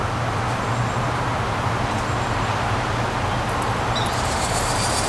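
Steady outdoor background hum and hiss, with faint high bird chirps briefly at the start and again in the last second or so.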